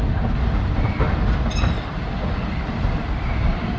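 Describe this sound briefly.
A train rumbling through the station, a dense, steady low rumble.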